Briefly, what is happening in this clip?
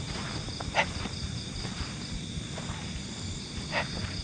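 Steady high-pitched chorus of crickets and other night insects.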